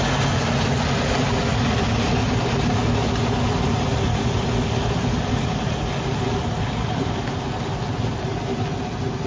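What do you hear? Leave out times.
Tractor engine running with its front-mounted snow blower throwing snow off the road.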